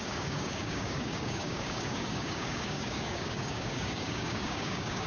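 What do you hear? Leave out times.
Whitewater rapids of a strong-flowing mountain river rushing over boulders: a steady, dense rush of water.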